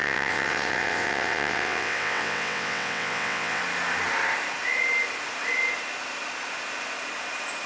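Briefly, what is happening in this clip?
Enshu SBV400 CNC milling machine running, its spindle and end mill cutting metal under flood coolant with a steady whine and grinding noise.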